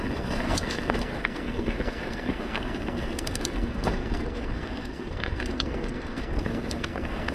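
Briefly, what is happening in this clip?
Mountain bike rolling along a dirt trail: tyre noise over the ground with scattered clicks and rattles from the bike, over a steady low rumble of wind on the microphone.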